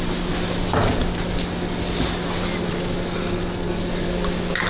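A steady low hum runs throughout. About a second in there is a single sharp knock, and near the end come a few quick rattles as seasoning is shaken from a shaker bottle onto the plucked crow.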